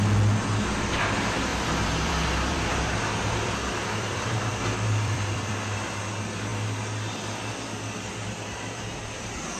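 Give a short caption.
Hand-held gas torch flame blowing steadily on a small gold bar, heating it red hot to anneal it so it can keep being stretched without cracking.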